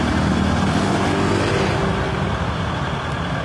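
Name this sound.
tractor engine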